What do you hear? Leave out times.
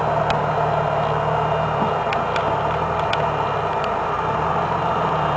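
Jeep Wrangler's engine running low and steady at crawling speed over boulders.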